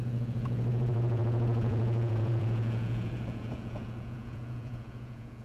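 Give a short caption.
Class 55 Deltic diesel locomotive running light engine, its twin Napier Deltic two-stroke engines giving a deep steady drone.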